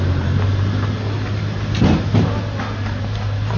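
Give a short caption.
Street sound.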